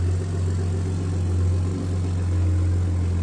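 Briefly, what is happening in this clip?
Engine of a Shelby-modified Ford F-150 Raptor pickup running at idle, a deep steady drone through its exhaust.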